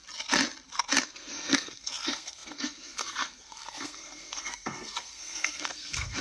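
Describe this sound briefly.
Dry, flaky freezer frost crunching as it is bitten and chewed close to the microphone: a dense run of crisp, crackly crunches.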